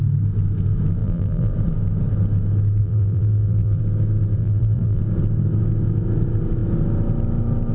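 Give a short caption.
BMW M3 E30's four-cylinder engine heard from inside the cabin, running hard on a racing lap. Its pitch climbs and drops as the revs rise and fall through the gears.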